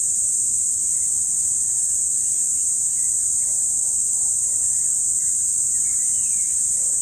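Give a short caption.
A steady, high-pitched insect chorus, with faint distant rooster crows and other bird calls scattered through it.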